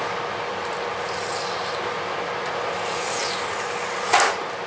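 Handwork at the edge of an aluminium skin: faint sliding scrapes, then one short, louder rasp a little over four seconds in, over a steady hiss and hum of shop noise.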